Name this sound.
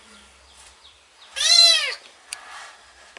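kitten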